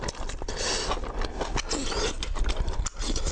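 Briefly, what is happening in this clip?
Close-miked eating sounds: wet chewing of saucy rice from a self-heating hot pot, mixed with a metal spoon scraping and clinking against the tray as it scoops. Continuous, with no pauses.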